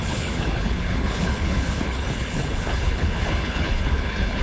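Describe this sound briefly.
Freight train wagons rolling past close by: a steady loud rumble of steel wheels on rail, with a continuous clatter of wheels over rail joints and faint steady ringing tones above it.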